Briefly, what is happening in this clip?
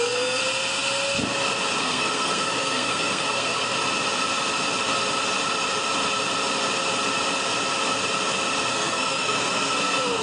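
ROIDMI EVA self-emptying dock's suction motor evacuating the robot vacuum's dustbin into the dock's dust bag. A short beep comes as the button is pressed.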